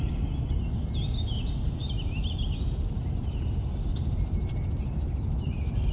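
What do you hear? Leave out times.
Small birds chirping and twittering over a steady low background noise.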